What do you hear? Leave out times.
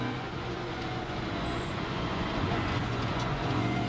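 BMW M3 E92's 4.0-litre V8 breathing through a full Akrapovic exhaust, heard from inside the stripped cabin at full-speed track driving. It climbs in pitch again and again as it pulls through the gears, with brief breaks at each upshift.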